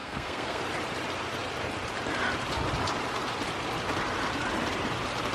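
Rain falling steadily, growing louder over the first second and then holding even, with a single sharp tick about three seconds in.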